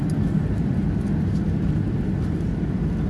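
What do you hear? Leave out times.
Cabin noise of an ATR turboprop airliner rolling on the runway after landing: a steady low engine and propeller rumble.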